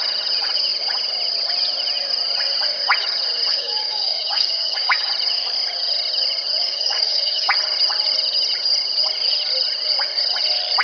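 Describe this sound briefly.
Night chorus of insects and frogs at a waterhole: a steady, high-pitched insect trill.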